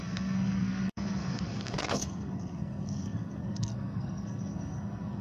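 Steady low mechanical hum, like an engine idling, over background noise, with a brief rattle about two seconds in.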